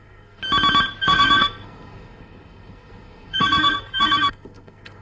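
Telephone ringing: two double rings, about three seconds apart.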